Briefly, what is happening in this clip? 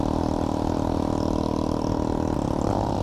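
Quad (ATV) engine running hard while riding, its pitch rising and falling as the throttle is rolled on and off.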